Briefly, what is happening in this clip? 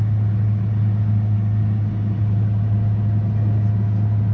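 Light ski plane's engine and propeller droning steadily, heard from inside the cabin in flight, with a strong low hum.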